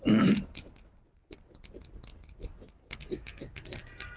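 Andis pin brush being drawn through a long-haired dog's double coat: a run of faint, irregular clicks and crackles as the pins pass through the fur. A brief loud whoosh comes about a third of a second in.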